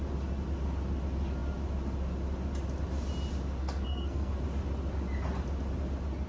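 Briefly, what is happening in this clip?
2008 New Flyer D40LF diesel transit bus heard from inside, its engine and drivetrain running steadily as it travels.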